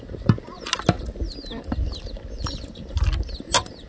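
Small birds chirping over and over in short falling calls, with three sharp knocks, the loudest near the end.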